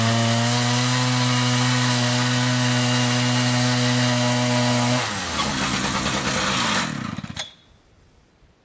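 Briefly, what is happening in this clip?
The engine of a homebuilt Procut mobile sawmill runs hard as the saw cuts through a cedar log to mill a 6x6 post, holding a steady pitch with two brief dips.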